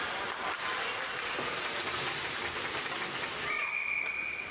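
Ice hockey play: a steady scraping hiss of skate blades on the ice, with scattered sharp clicks of sticks and puck. Near the end a single steady high whistle blast, the referee's whistle stopping play.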